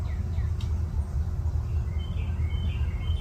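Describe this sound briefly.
Outdoor ambience: a steady low rumble.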